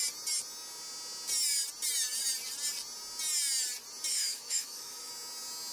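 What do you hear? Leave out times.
Electric nail drill (e-file) running with a steady high whine; each time the bit is pressed to the nail its pitch sags and a harsh grinding noise comes through, in repeated short strokes with a couple of pauses.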